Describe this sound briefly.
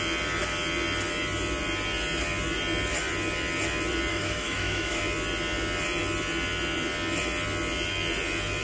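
Electric hair clippers buzzing steadily as they are run through the hair on the side and back of the head.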